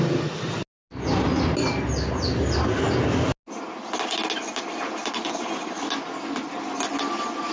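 Metal tongs clinking against a glass bowl again and again, in sharp irregular clicks, as cooked spaghetti is tossed with butter. Earlier, a noisy stretch with a single sharp clink.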